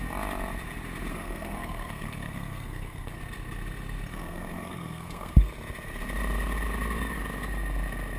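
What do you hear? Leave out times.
Dirt bike engine running on the trail, revving up and falling back again and again with the throttle.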